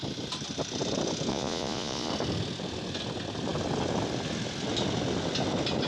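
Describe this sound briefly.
Zetor Major CL 80 tractor's diesel engine running under load as it pulls a power harrow and seed drill through dry soil, with irregular gusty rumble from wind on the microphone.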